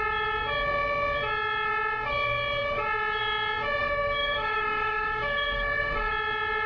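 German ambulance's two-tone siren (Martinshorn) sounding on an emergency run, alternating evenly between a lower and a higher tone, each held about two-thirds of a second.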